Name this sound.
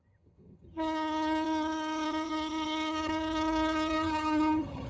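train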